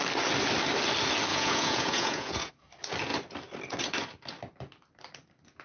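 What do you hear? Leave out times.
Loose LEGO bricks poured out of a plastic bag clattering onto a wooden table, with the bag crinkling.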